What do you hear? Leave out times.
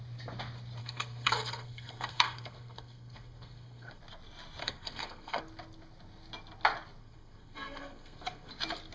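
Scattered light clicks, taps and knocks of metal and plastic as a 4.7 V8's fuel rail and injectors are handled and lifted in the engine bay.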